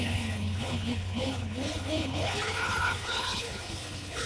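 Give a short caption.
Nitro RC truck's Traxxas TRX 2.5 two-stroke glow engine revving as the truck is driven, its pitch rising and falling again and again with the throttle.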